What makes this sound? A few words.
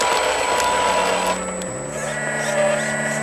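hydraulic pump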